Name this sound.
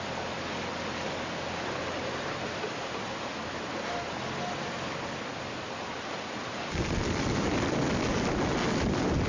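rain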